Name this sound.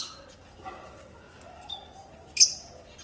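parrot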